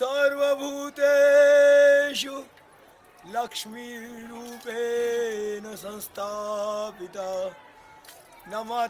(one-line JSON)
{"title": "Jodhpur, Rajasthan, Inde - Jodhpur - Ambiance temple", "date": "2007-11-24 14:00:00", "description": "Jodhpur - Rajasthan\nUn chauffeur de rickshaw s'amuse de mon matériel de \"preneur de son\" et tient à m'interpréter un chant à la gloire des divinités hindous.\nFoxtex FR2 + Audio-Technica AT825", "latitude": "26.28", "longitude": "73.05", "altitude": "266", "timezone": "Asia/Kolkata"}